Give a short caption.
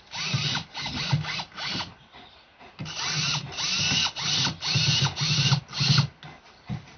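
Cordless drill driver driving galvanized screws into timber. It starts with many short trigger pulses, each spinning up and winding down.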